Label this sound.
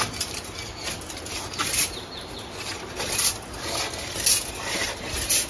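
earth rod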